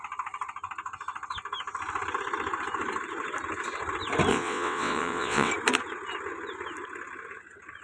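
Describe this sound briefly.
Swaraj 744 tractor's three-cylinder diesel engine running under load as it pulls a mounted reversible plough through dry soil, heard at some distance and varying in loudness.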